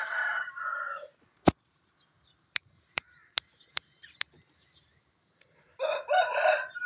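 Aseel rooster crowing twice, each crow about a second and a half long, with a long pause between them. In the pause come a loud sharp click and then a run of five quicker clicks.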